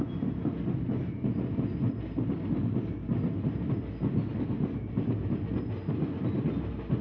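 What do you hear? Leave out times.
A school marching drum band of snare-type drums playing a fast, steady parade beat.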